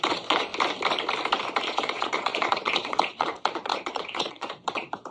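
Audience applauding: a dense run of claps that thins out and dies away about four and a half seconds in.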